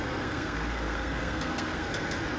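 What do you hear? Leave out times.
Electric motor running steadily at speed: a steady whine over a loud hum.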